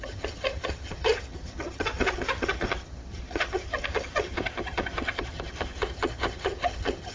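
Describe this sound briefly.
Cotton-tipped applicator scrubbing an aluminium strain-gauge beam wet with MN5A conditioner, in runs of quick rubbing strokes with short pauses between. This is the neutralizing step that follows acid etching.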